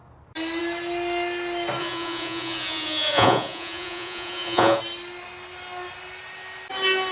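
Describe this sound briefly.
A power tool cutting into a carbon-fibre hood.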